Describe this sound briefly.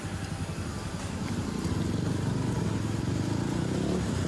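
Road traffic: a steady low engine hum.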